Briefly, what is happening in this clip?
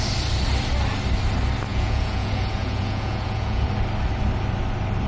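Passenger train running, heard from inside the coach: a steady low rumble of the wheels on the track.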